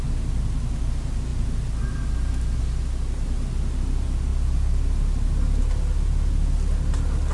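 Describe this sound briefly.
Footsteps crunching through dry fallen leaves in a few separate spells, with rustling and handling noises in between, over a steady low rumble.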